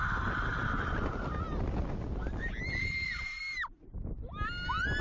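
Kids screaming on a slingshot ride as it launches, over heavy wind rushing across the microphone. First comes a rough scream, then one long high scream, then short rising cries near the end.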